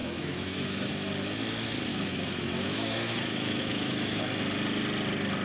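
Engine of a large radio-controlled scale model warbird running at low throttle as it taxis on grass, growing steadily louder as it comes closer.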